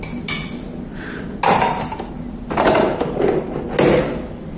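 Hard plastic clunks and clicks as the lid of a Philips Senseo coffee pod machine is shut and a small glass cup is set down on its drip tray: four or so separate knocks, the sharpest about four seconds in.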